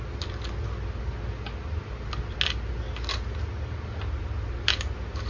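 Small metal clicks and light knocks, scattered and irregular, as socket-wrench sockets are handled and fitted into their holder, over a steady low hum.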